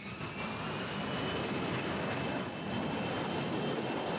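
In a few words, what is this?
jet engine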